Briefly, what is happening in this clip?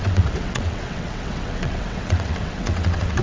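Typing on a computer keyboard: scattered, irregular keystrokes over a low steady hum.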